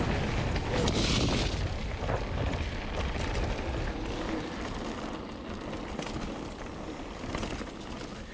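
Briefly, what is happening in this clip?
Rock Machine Blizzard mountain bike riding fast down a dirt trail: wind rumbling on the action camera's microphone, with tyres crunching over the ground and the bike rattling and knocking over bumps and roots.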